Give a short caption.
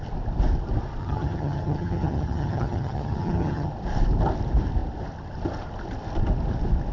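Wind buffeting the microphone in uneven gusts over the rush and splash of water along the hull of a First 30 sailboat heeled under sail.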